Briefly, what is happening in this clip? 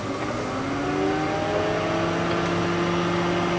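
Two clicks.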